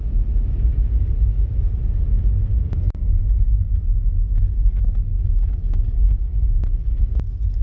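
Car cabin road noise while driving on a snow-covered motorway: a steady low rumble, with a few sharp clicks scattered through it and a brief break about two and a half seconds in.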